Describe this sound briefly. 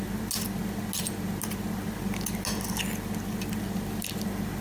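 Metal spoon cracking the thin caramelised sugar crust of a crème brûlée and digging into the custard.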